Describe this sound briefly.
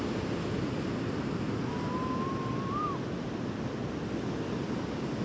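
Ocean surf breaking on a sandy beach, a steady wash of noise mixed with wind rumbling on the microphone.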